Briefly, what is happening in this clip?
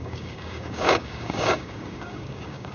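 Chainsaw chain pulled around the bar by hand in short strokes.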